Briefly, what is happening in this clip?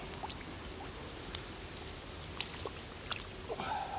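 Water trickling and dripping with small scattered splashes as hands work in shallow, weedy water releasing a pike.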